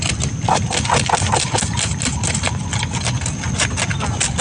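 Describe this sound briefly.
A knife scraping the scales off a freshly caught fish on a styrofoam board, in runs of quick scratchy strokes with short pauses.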